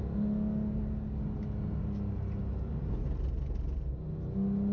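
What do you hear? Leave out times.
Sports car engine on a race circuit, lapping hard: the engine slows early on.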